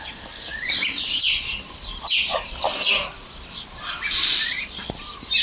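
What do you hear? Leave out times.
A brood of domestic goslings peeping constantly, many short high calls overlapping as they feed.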